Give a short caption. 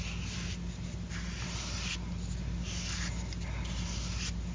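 Wide flat bristle paintbrush dragged back and forth through wet paint on notebook paper.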